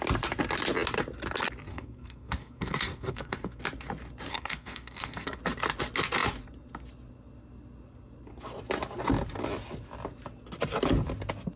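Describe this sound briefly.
Paper and cardboard packaging being handled: a dense run of crinkling, ripping and crackling as a cardboard box is opened and its paper inner bag is worked open and cut with scissors. After a short pause comes a shorter burst of rustling and clicks as a pulp egg carton is opened.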